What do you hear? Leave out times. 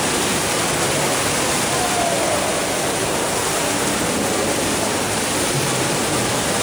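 The Rain Oculus indoor waterfall: water from the acrylic skylight bowl falling two storeys and splashing into the pool below, a steady rushing sound.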